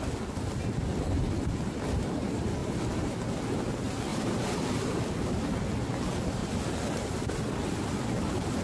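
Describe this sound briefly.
Marinated fish sizzling in a hinged wire grill basket over a flaring charcoal fire: a steady hiss of oil and juices dripping onto the coals, with a few sharp crackles.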